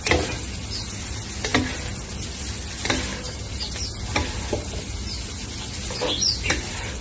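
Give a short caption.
Wooden spatula stir-frying yellow egg noodles and cabbage in a nonstick wok, with irregular clacks and scrapes against the pan over a steady frying sizzle.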